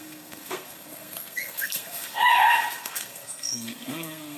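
Young puppies whining and yelping: one loud, high cry about two seconds in, with short faint squeaks before it and a lower rising whine near the end.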